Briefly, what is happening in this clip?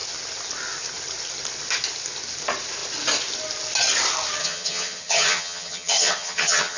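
A spoon stirring and scraping a thick tomato masala in a metal pot, over a steady frying sizzle.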